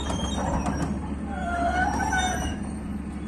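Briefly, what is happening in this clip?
Komatsu PC200 amphibious excavator running as it crawls on its pontoon tracks along a lowboy trailer bed, with scattered clanks from the track links.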